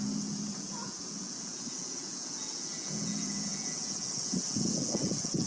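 A steady, high-pitched chorus of summer insects in the trees. A faint low hum comes and goes twice, and wind starts buffeting the microphone near the end.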